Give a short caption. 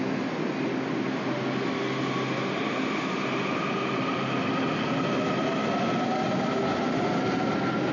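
WMATA Kawasaki 7000-series Metro train pulling out of an underground station.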